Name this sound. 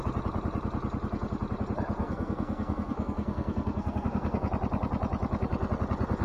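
motorcycle engine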